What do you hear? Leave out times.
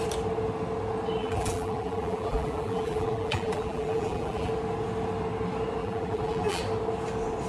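Steady hum of a running machine, holding one constant tone over a low rumble, with a few light clicks along the way.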